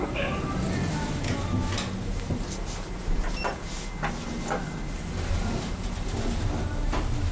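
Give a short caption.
An elevator in operation: a steady low hum with several sharp clicks and knocks.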